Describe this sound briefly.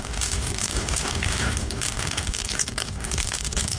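Newly lit wood fire crackling in a traditional agungi firebox: a dense, irregular run of sharp snaps.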